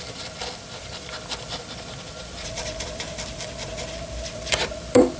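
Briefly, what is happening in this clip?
Small sounds of watercolor painting: a fine brush faintly scratching and tapping on paper.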